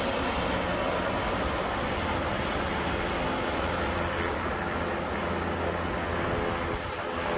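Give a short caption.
A helicopter's rotor and turbine running as it hovers just off the helipad, with a heavy low rumble.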